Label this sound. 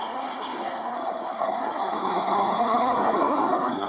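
vehicle engine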